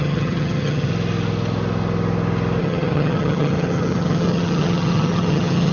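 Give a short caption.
An engine running steadily at a constant pitch.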